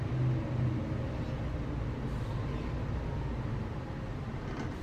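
Mercedes-Benz O405GN² articulated city bus running, its diesel engine making a steady low drone.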